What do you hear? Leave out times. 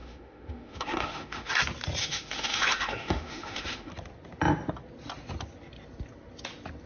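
Cardboard dessert box being opened and foil sugar sachets crinkling as they are handled.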